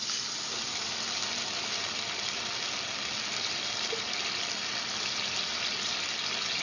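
Water poured from a cup into a hot pan of sautéed potatoes and tomato masala, then the liquid hissing and bubbling steadily in the pan.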